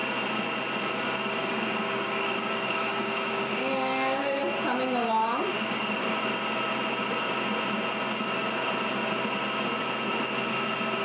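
Food processor motor switched on just after the start and running steadily with a whine, its plastic dough blade kneading whole wheat flour and water into roti dough.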